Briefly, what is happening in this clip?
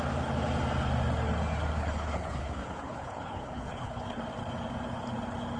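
Volvo A40E articulated dump truck's diesel engine running hard while the dump body is tipped.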